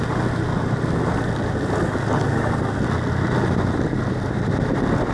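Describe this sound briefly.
Snowmobile engine running steadily while riding along a snow trail, with wind rushing over the microphone.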